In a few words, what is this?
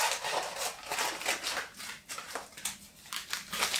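baking paper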